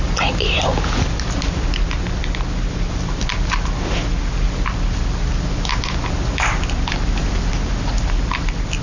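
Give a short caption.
Scattered small clicks and ticks of a hot glue gun being handled at close range while it misbehaves, over a steady low electrical hum.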